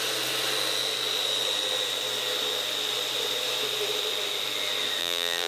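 Parkside portable band saw running with a steady high whine as it cuts through a clamped metal rod. Near the end the sound drops and the motor winds down.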